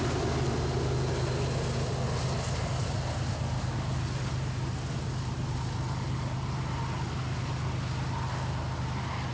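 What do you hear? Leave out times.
A diesel freight train passing close by.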